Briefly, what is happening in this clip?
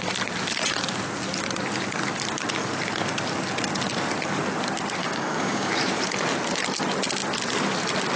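Several cats crunching and chewing dry food close up: a steady scatter of irregular crisp cracks and clicks, a few sharper and louder than the rest.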